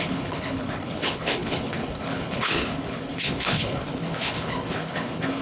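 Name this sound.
air blow gun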